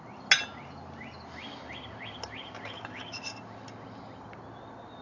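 A fork clinks sharply on a metal bowl, with a few lighter clinks later. Meanwhile a songbird repeats a short rising chirp, about four a second, for about two seconds.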